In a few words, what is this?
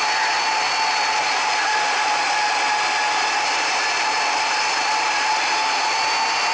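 band saw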